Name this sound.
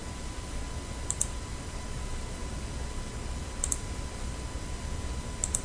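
computer mouse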